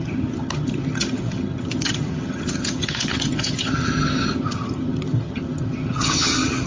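Cooked mantis shrimp shell crackling and clicking as it is pulled apart by hand, with a quick run of clicks about three seconds in, then the shrimp being bitten into and chewed near the end.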